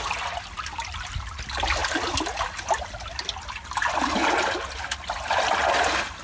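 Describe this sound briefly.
Muddy rainwater gushing and swirling out through a blocked drain that has just been cleared, splashing in uneven surges.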